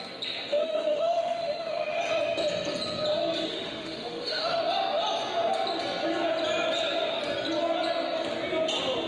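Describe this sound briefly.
A basketball bouncing on a hardwood gym floor as it is dribbled, under a steady din of crowd and player voices and shouts echoing through a large gym.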